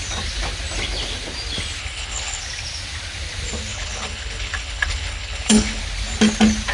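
Wild service tree log being turned on a sawmill bed with a cant hook: one sharp knock about five and a half seconds in, then two quicker knocks. Small birds chirp in the background.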